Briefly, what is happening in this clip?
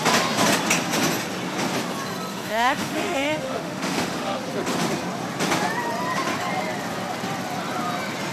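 Busy fairground din: many voices and shrieks over a steady rumble, as a small kiddie roller coaster train runs past rattling on its track.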